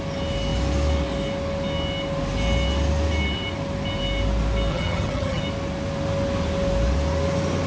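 Propane forklift reversing: its backup alarm beeps about twice a second, stopping a little past halfway, over the low engine rumble. A steady hum runs underneath throughout.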